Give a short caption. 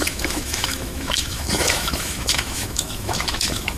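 Close-miked eating sounds: chewing, lip smacks and small mouth clicks from people eating rice and curry by hand.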